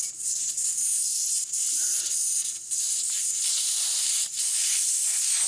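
Air hissing out of a tire's valve stem as the Schrader valve core is unscrewed to deflate the tire: a loud, steady high-pitched hiss with a few brief dips.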